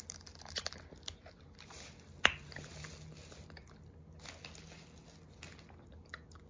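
Plastic freeze-pop sleeve crinkling as it is bitten and torn open, then biting and crunching on the frozen ice pop, with scattered crackles and one sharp snap about two seconds in.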